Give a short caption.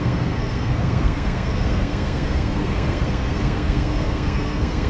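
Steady wind rushing over an open rooftop deck high above the city, with a faint continuous hum under it.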